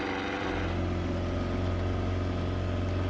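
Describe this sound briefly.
Motor of a small 16-foot boat running under way.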